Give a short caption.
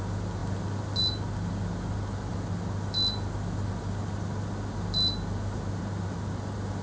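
Automatic rotating hair curler.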